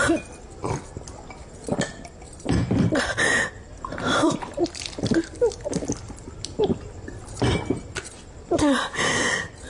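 A woman coughing and gasping in a string of short bursts, with gulps as she drinks a glass of water, in a stunned reaction to shocking news.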